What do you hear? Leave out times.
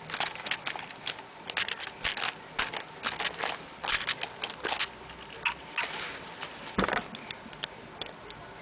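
Irregular sharp clicks and knocks of hard plastic from a Lego NXT Mindstorms truck's parts clattering as it is handled and bumps across a stack of books.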